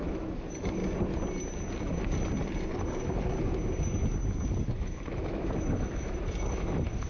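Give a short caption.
Luna X2 electric mountain bike ridden over a rough dirt trail: a continuous clatter and rattle of the bike over bumps, with tyre and wind noise and a thin steady high tone throughout.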